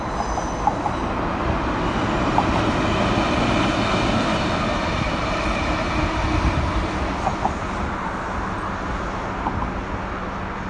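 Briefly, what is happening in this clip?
Transperth electric suburban trains running past on the rails.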